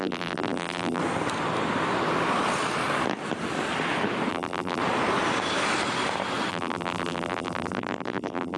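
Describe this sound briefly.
Fireworks display: a continuous crackle of many small bursts with frequent sharp bangs throughout.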